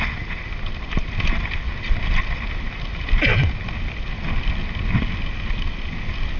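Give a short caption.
Mountain bike rolling over a rough dirt trail: tyres on loose dirt and the bike rattling and knocking over bumps, with wind rumbling on the microphone.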